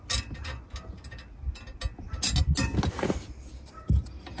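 Scattered clicks and knocks of a metal dog guard and its bracket being handled and lined up for bolting, with one low thump late on as the loudest sound.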